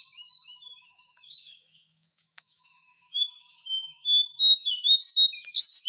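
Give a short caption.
Jongkangan bird singing.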